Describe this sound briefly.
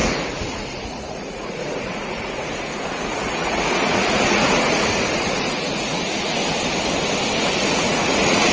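Sea waves breaking and washing up a sand beach.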